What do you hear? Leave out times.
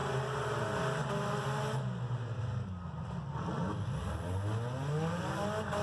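Engines of several demolition derby cars revving up and down over one another, their pitches rising and falling as the cars maneuver.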